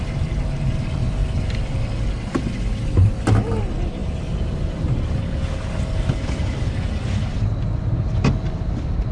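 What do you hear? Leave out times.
Steady low rumble of wind and boat noise with a faint steady hum throughout.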